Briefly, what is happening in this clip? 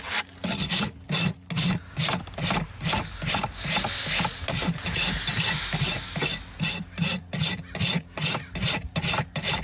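A farrier's hoof rasp filing a horse's hoof wall in rapid back-and-forth strokes, with short pauses between runs.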